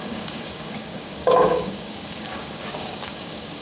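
Onion, garlic and curry spices sizzling steadily in a hot sauté pan as raw cauliflower florets are dropped in by hand, with a few light taps as pieces land. There is a brief louder sound about halfway through.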